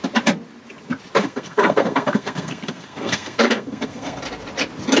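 Irregular small metallic clicks and rattles as cable leads are undone and moved at the polarity terminals inside a MIG welder's sheet-metal case, changing the polarity for gasless wire.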